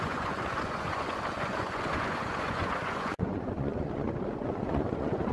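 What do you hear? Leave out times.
A 150 cc single-cylinder motorcycle engine runs steadily at highway cruising revs, around 6,000 rpm, mixed with the rush of wind noise.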